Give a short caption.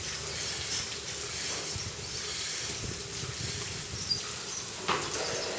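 Steady hiss and rumble of a rotary milking parlour's machinery while milking clusters are attached.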